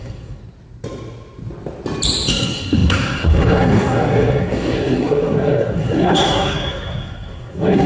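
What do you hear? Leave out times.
Badminton rally in a reverberant sports hall: rackets strike the shuttlecock over and over, each hit a sharp crack, some with a short high ping, along with footfalls on the wooden court.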